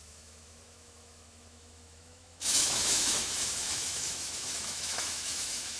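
Hydraulic excavator's engine running with a steady hum and a faint whine. About two and a half seconds in, a loud crash and rattle of corrugated metal roofing and timber breaking as the bucket tears into the house, lasting about three seconds.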